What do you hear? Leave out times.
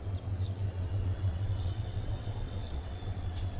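Low engine rumble of an approaching Indian Railways diesel locomotive, growing gradually louder as the train comes closer.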